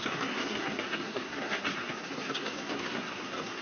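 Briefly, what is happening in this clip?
Steady rain falling, a dense hiss of many small drop impacts at an even level.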